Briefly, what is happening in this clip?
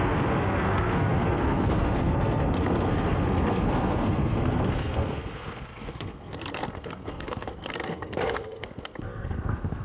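Wind buffeting the microphone of a handlebar camera and knobby mountain-bike tyres rolling over a dirt trail on a fast descent.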